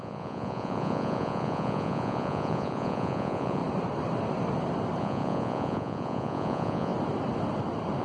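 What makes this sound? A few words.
river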